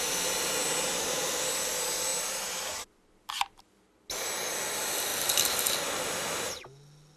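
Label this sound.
vacuum cleaner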